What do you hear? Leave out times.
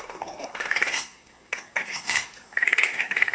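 Boston terrier making short, irregular bursts of breathy vocal noises while being rubbed and played with by hand.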